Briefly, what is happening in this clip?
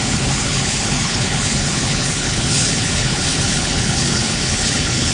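Steady low rumble of vehicle noise with a hiss over it, even throughout, with no distinct knocks or calls.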